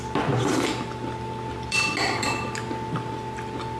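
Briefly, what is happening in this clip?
Spoon scraping and clinking against a white ceramic soup bowl while scooping up broth.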